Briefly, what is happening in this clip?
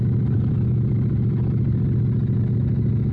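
Royal Enfield 650 parallel-twin motorcycle engine running, heard from the rider's seat.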